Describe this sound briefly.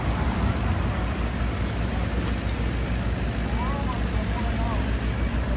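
Steady low rumble of an idling engine and street traffic, with faint voices in the background.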